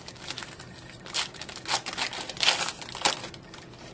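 Foil wrapper of a hockey card pack crinkling and tearing as it is opened by hand: a string of short rustling crinkles, loudest in the middle.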